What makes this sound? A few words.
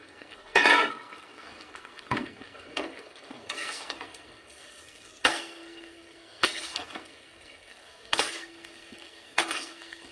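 frying pan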